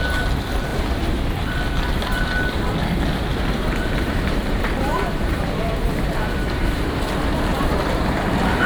Taipei Station, Taipei City - Walk into the station
Walk into the station, Walking on the ground floor
Taipei City, Taiwan, March 2017